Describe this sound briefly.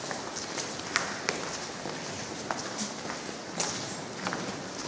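Irregular footsteps of people walking on a cathedral's stone floor.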